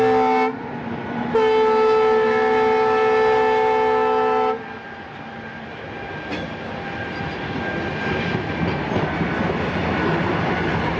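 Indian Railways diesel locomotive's multi-tone air horn sounding as the locomotive passes close by, its pitch dropping as it goes past. It gives one blast of about a second and a half, then after a short break a longer blast of about three seconds. Then come the rumble and clickety-clack of covered freight wagons rolling past on the track.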